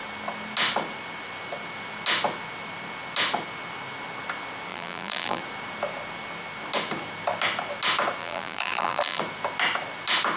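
Plastic buttons on a Canon MF113W laser printer's control panel clicking as its arrow and OK keys are pressed. The single presses are spaced about a second apart at first, then come in quicker runs in the second half. A faint steady high tone lies underneath.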